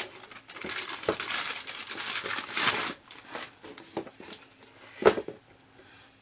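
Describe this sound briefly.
Plastic bags crinkling and rustling in bursts as they are pulled off headphones.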